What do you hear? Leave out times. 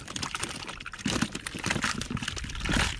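Wet cast net being handled after a throw: water dripping and splashing, with many irregular small clicks and knocks.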